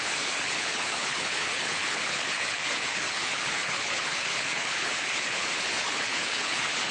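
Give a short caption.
A long string of firecrackers going off in a rapid, unbroken crackle, the bangs so close together that they run into one dense, loud rush of noise at an even level.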